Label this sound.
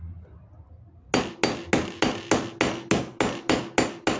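hammer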